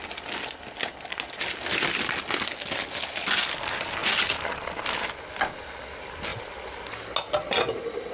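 Plastic food bags crinkling and rustling as sliced sundae and then chopped vegetables are tipped out of them. Near the end come a sharp clack, like a metal lid set on the wok, and a faint steady hum.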